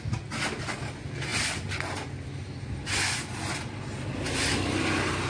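A hoe scraping through sand and cement mortar in a mixing box, one stroke about every second or so, over the steady low hum of a car engine running.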